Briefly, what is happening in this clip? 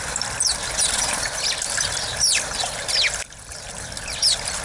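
Water trickling steadily from a fountain spout into a stone bird bath, with sparrows chirping in short, high, downward-sweeping notes throughout.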